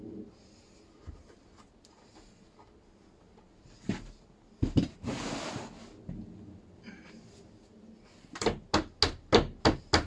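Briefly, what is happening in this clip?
A hammer tapping a wooden insert into a window frame: a few scattered knocks and a rustle.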